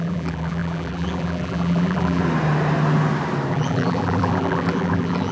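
A motor vehicle's engine running nearby, a low hum growing louder toward the middle and easing off near the end, with a few faint clicks from a puppy gnawing a large bone.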